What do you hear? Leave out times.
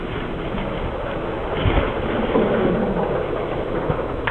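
Room noise in a lecture room.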